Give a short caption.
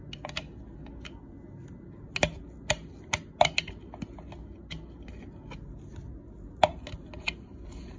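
Irregular sharp clicks and taps of a utensil scraping and knocking against a glass chopper bowl as pureed papaya is scraped out of it, some in quick runs of several taps.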